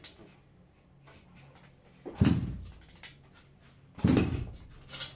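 Bare 400cc two-stroke single-cylinder engine being kicked over without catching: two sharp bursts of the engine spinning over about two seconds apart, each dying away in under a second, and a weaker one near the end.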